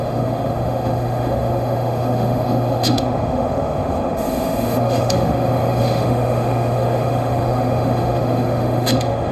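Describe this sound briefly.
Running desktop computer: steady hum of its CPU cooler fan and spinning Seagate Barracuda hard drive.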